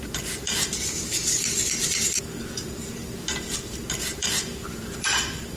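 Short scrapes and light metal clicks from a stainless steel wire brush scrubbing soot off a mobile furnace's metal diffuser plate, and from the plate and its holder being handled, in scattered bursts over a faint steady hum.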